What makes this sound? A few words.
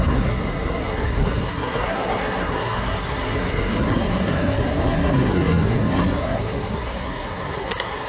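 motorcycle engine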